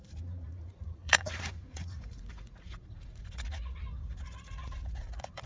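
A blade cutting and scraping small fish on a wooden chopping board: scattered clicks and scrapes, the loudest a sharp click about one and a half seconds in.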